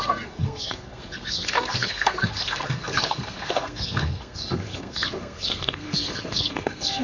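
Chickens clucking, with a steady run of short, high chirps repeating several times a second.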